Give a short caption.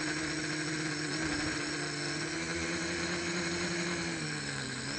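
A homemade quadcopter's electric motors and propellers in flight, heard from its onboard camera: a steady hum over a hiss of air, its pitch rising and falling with the throttle.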